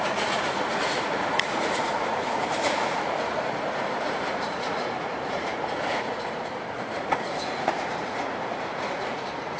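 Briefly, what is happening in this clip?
A passing vehicle rattling along the street.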